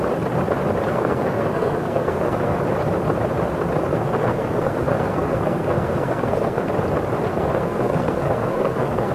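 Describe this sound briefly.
Steady rain falling: an even, muffled rush with no single drops or thunderclaps standing out.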